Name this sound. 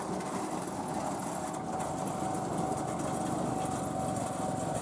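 engine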